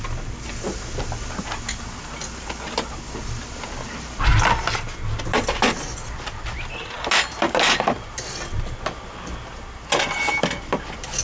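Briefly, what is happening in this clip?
Tableware being set down on a glass-topped table: scattered clinks and knocks of ceramic bowls, plates and a lidded pot.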